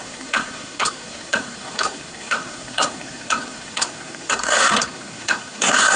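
Seth Thomas clock's 89E movement ticking steadily, about two ticks a second. Near the end the movement starts a continuous whirring run that keeps going.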